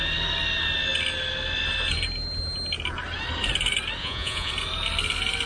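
Electric fishing reel's motor whining as it winds in line, its pitch wavering with the load on the line. The whine breaks off briefly near the middle with a few clicks, then picks up again, over a steady low hum.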